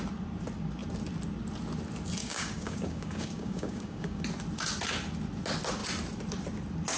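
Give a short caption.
Small cardboard boxes being opened by hand.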